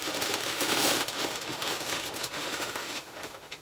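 Packaging crinkling and rustling as a parcel is opened and handled by hand, getting quieter toward the end.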